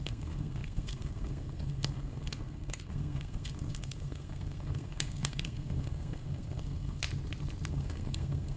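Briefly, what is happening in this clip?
Lime pieces being handled and added to a bowl of milk.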